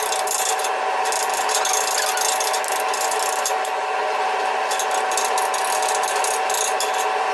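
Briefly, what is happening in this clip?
Steel parts being cleaned up with tools.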